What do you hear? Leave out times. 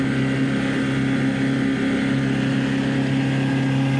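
The motor of a home-built water scooter running under way at part throttle, a steady drone that holds its pitch.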